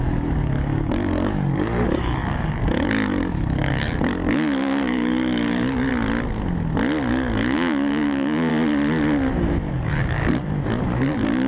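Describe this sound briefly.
Suzuki motocross bike's engine running hard around a dirt track, its revs rising and falling again and again as the throttle is worked through jumps and corners.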